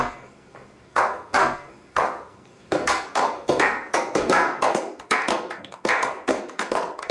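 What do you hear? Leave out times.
A slow clap by a small group of men.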